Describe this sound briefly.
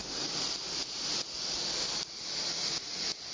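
Loud, steady rushing noise on a crowded subway platform as passengers walk off a train, mixed with rubbing and knocking on the microphone of a hand-held camera carried along with the crowd.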